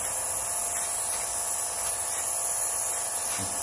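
Gravity-feed airbrush spraying paint: a steady high hiss of air and atomised paint, with a faint steady hum underneath.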